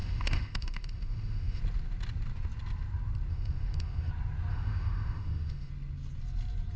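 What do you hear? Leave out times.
Inside the cabin of a 2003 BMW 325i being driven at track pace: its 2.5-litre inline-six engine and the road noise make a loud, steady rumble.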